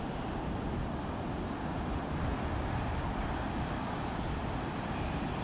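Ocean surf breaking and washing up a sandy beach, a steady rush, with wind buffeting the microphone.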